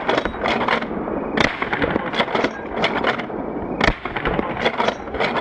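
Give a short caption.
Lever-action rifle fired rapid-fire with homemade black-powder loads.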